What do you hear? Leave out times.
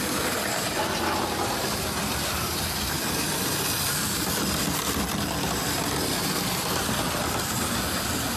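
OO-gauge model train running on the layout's track: a steady whir of its small electric motor and wheels, with a few faint clicks.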